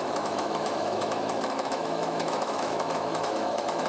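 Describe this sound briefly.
Vehicle winch running steadily under load, reeling in its cable to pull a car, with a fast, even mechanical clatter.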